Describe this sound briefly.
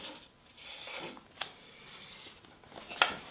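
Green painter's tape being pulled off the roll and stretched across a walnut miter joint, in a series of short ripping rasps.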